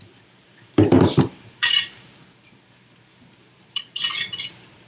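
Wire whisk knocking and clinking against a mixing bowl while flour and sugar are stirred together: a quick cluster of knocks about a second in, a sharper clink just before two seconds, and a softer scraping stroke around four seconds.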